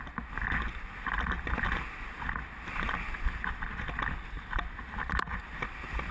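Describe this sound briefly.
Mountain bike descending a dirt singletrack: wind rushing over the microphone, tyres rumbling on the dirt and the bike rattling, with frequent sharp knocks over bumps.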